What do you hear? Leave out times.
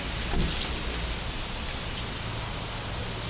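Wet city street ambience.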